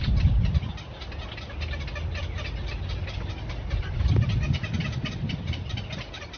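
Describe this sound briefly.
Small birds chirping in a dense, rapid, continuous stream, over a steady low rumble.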